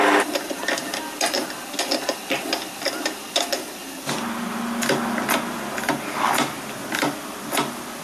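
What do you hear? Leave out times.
Light metal clicks and taps from a hex key working on a small Chinese lathe's half-nut mechanism.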